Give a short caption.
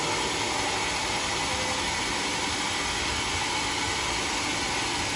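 Homemade band sawmill running steadily, its blade sawing lengthwise through a log.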